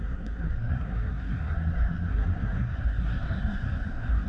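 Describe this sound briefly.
Wind rushing over a motorcycle at road speed, with the KTM Duke 125's single-cylinder four-stroke engine running steadily underneath.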